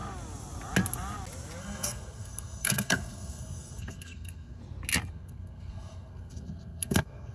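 Plastic push-pin clips of a Dodge Charger's windshield cowl being pried out with a flat tool. About six sharp snaps and clicks come at uneven intervals, the loudest about half a second in and near the end.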